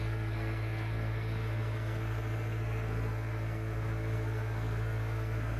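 Boat engine running at a steady speed, a constant low drone that does not change.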